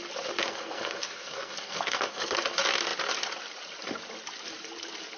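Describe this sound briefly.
Water running steadily through a six-inch highbanker sluice, with irregular bursts of scraping and rattling gravel as a shovel digs creek-bank material and dumps it into the hopper.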